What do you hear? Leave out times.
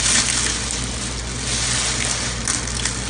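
Clear plastic bag crinkling and rustling as it is pulled off a resin statue base, with a sharp crackle now and then.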